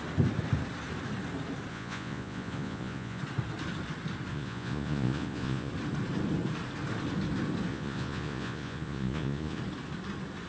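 Thunder from a severe thunderstorm rolling and rumbling, swelling and fading in long low waves, over a steady hiss.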